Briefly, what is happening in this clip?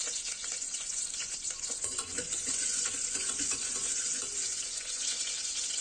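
Onion tempering sizzling in hot oil with mustard seeds in a steel pressure cooker, with a steel ladle clinking and scraping against the pot as it is stirred.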